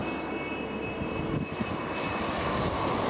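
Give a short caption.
Car horns honking in a wedding car convoy as the cars drive up.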